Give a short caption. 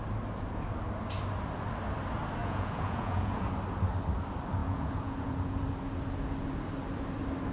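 Downtown street ambience.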